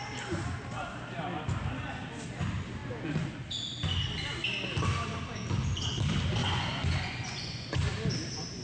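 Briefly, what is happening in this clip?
Volleyballs being hit and bouncing on a hardwood gym floor at an irregular pace, with short high-pitched squeaks and background voices, echoing in a large sports hall.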